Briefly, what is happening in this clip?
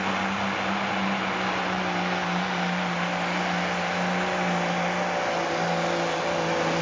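Big-rig semi truck's diesel engine at full throttle pulling a weight-transfer sled, running loud and steady, its pitch stepping up a few times as it shifts up through the gears.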